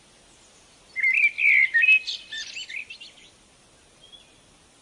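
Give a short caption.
Warbling white-eye singing.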